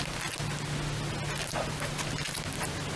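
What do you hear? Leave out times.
Cockatiel grinding its beak.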